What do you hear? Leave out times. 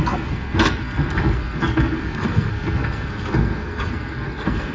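Foden 6x6 recovery truck's diesel engine running under load as it tows a dead Centurion tank, the tank's steel tracks rolling with clanks and squeaks.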